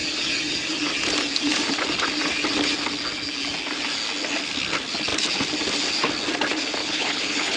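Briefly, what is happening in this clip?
Yeti SB150 mountain bike riding down a dry dirt trail: tyres rolling over dirt and rocks, with the bike clattering over the bumps in a run of quick knocks and rattles, over a steady rushing noise and a steady hum.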